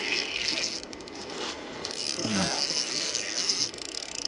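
Fishing reel buzzing and clicking in quick, even ticks while a large hooked cutthroat trout is played and pulls against the rod. A short falling grunt-like voice sound comes about halfway through.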